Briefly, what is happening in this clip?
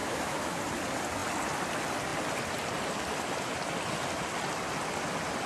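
Flowing water of a stream rushing steadily, an even, unbroken hiss.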